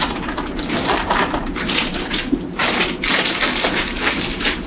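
Irregular scraping and rustling handling noises, a run of short gritty strokes with no steady tone.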